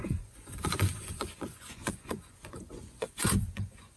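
Small plastic clicks and scrapes of fingers working the stock tweeter and its plug inside the dashboard speaker opening, with one louder knock about three and a half seconds in.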